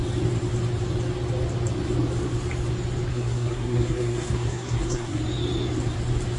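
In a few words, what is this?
hum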